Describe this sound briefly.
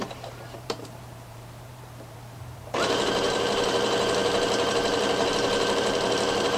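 Electric domestic sewing machine stitching through knit fabric in two steady runs.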